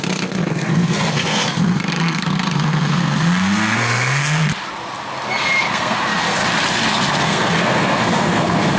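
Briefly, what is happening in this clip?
Subaru Impreza rally car's flat-four engine driven hard through corners: the revs climb and drop again and again as it shifts gears and lifts off. The sound breaks off abruptly a few times and picks up on another pass.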